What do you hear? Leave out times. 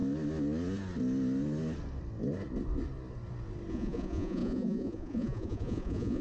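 Two-stroke Yamaha YZ250 dirt bike engine heard from the rider's helmet, revving up and down as it is ridden along a trail.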